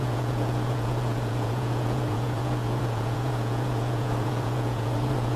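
Steady low hum under an even hiss, unchanging throughout, with no separate knocks or taps.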